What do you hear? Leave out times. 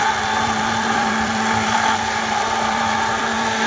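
An electric drill spins a sanding disc.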